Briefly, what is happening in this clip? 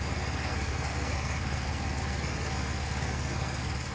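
Wood-Mizer portable band sawmill running, its blade sawing through a white oak log with a steady hiss over the engine.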